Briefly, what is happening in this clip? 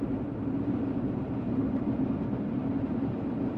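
Steady road and engine noise heard inside a moving car's cabin.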